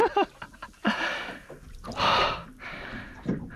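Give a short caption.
A man panting and breathing hard, out of breath after a long fight with a giant trevally.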